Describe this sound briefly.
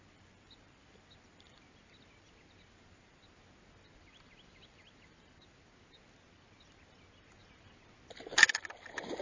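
Hooked largemouth bass splashing and thrashing at the pond surface.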